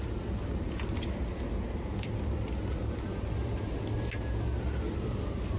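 A few sharp, faint clicks of a plastic wiring-harness connector being handled and probed with a pick, over a steady low rumble.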